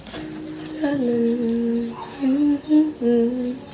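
A woman humming a tune to herself, a faint note first and then four or five held notes that step up and down from about a second in.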